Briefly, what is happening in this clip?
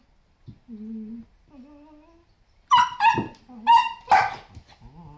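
Two dogs, an adult and a 13-week-old puppy, play-fighting: low, rising whine-like sounds.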